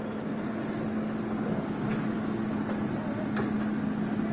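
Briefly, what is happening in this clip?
A heavy diesel engine running steadily with an even hum, from the loaded crawler excavator or the lowboy truck carrying it. Street noise and voices around it, with a few sharp clicks.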